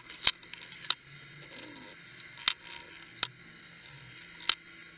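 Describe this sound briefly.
Underwater sound from a camera riding on a jigged bucktail rig.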